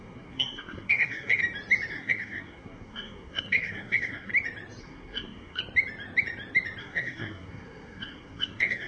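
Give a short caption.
Cockatiel singing its car-horn imitation.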